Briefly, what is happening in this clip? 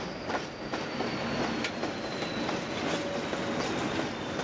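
Pair of English Electric Class 20 diesel locomotives rolling slowly past at close range, their wheels clicking irregularly over rail joints, with a thin high whistle slowly falling in pitch above the machinery noise.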